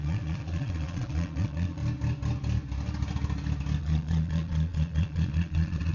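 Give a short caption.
Modified Honda four-cylinder engines idling with VTEC locked on, in successive clips.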